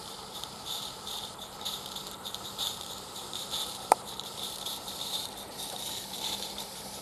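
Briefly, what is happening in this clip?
Live-steam Roundhouse Fowler model locomotive passing with a steam hiss but no exhaust beat, since it has no chuffer.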